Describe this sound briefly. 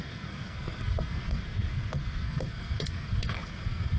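Hatchet splitting a small stick into kindling on a log. First come a few light taps and wood clatter.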